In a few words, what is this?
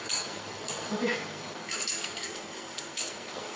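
tableware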